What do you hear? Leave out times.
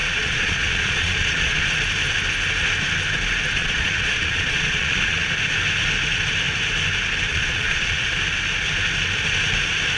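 BMW R1200GS boxer-twin motorcycle cruising at a steady speed: constant wind rush over the camera microphone with the engine running steadily underneath, with no gear changes or revving.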